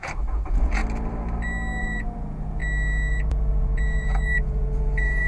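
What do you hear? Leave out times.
A few sharp clicks.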